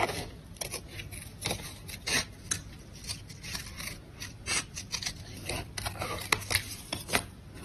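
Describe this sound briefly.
Small scissors snipping through printed paper in a run of faint, irregular snips, cutting out a figure by hand.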